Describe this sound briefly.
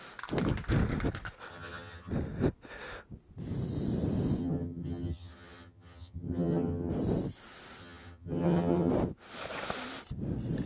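Aerosol spray-paint can hissing in repeated short bursts. Rough, rumbling buffeting on the microphone comes and goes between and under the sprays.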